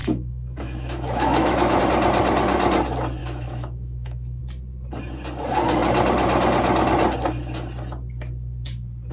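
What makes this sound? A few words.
sewing machine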